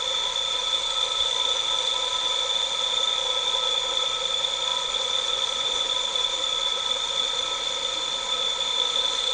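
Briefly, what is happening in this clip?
A 360-watt battery-powered permanent-magnet electric motor running at constant speed: a steady whine made of several high tones.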